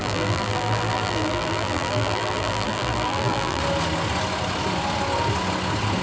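A vehicle engine running steadily at idle, a constant low hum.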